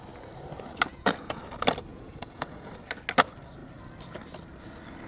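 Skateboard wheels rolling on concrete, with a run of sharp clacks from the board and wheels hitting the ground. The loudest clack comes about three and a half seconds in.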